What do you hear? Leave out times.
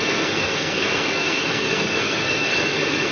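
Countertop blender motor running steadily at full speed with a high whine, blending a ginger mixture into liquid.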